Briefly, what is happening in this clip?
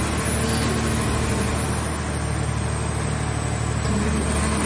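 Mobile scrap car-shell baler running: its engine and hydraulic system give a steady drone, with a high whine that dips in pitch and comes back up several times.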